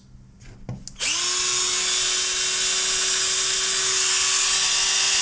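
Wakyme cordless drill-driver, said to have a brushless motor, spinning up about a second in after a couple of light clicks. It quickly rises in pitch, then runs on as a steady, loud whine at constant speed.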